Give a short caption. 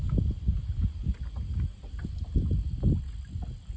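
Wind buffeting the microphone on an open fishing boat, a low uneven rumble, with small knocks of water against the hull.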